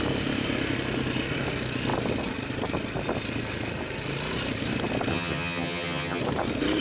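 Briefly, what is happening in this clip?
Dirt bike engine running at low, varying throttle over a rocky trail, with frequent knocks and rattles as the bike hits rocks and roots.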